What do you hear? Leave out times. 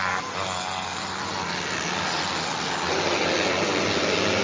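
A field of small winged dirt-track race cars lapping the oval, several engines running at high revs together, their pitch rising and falling as cars pass by.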